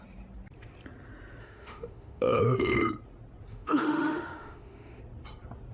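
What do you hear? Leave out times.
A woman burping loudly again and again from soda gas.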